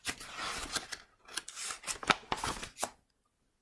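Picture book page being turned: paper rustling with several crackles, stopping about two and a half seconds in.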